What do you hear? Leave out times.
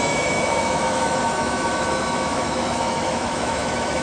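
Precision Matthews metal lathe running with a steady gear whine.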